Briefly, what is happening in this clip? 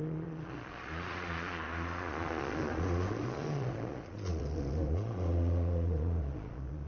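Classic rally cars driven hard on a snowy gravel stage, engines revving up and dropping back with gear changes in three spells of hard driving.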